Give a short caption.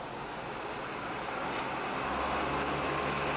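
Steady machine hum.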